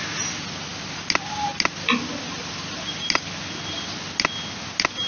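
Computer mouse clicks: five sharp, separate clicks at uneven intervals over faint background hiss.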